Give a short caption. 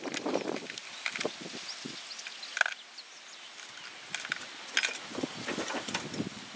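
Irregular metal knocks and clanks from people handling a rail draisine and its trailer.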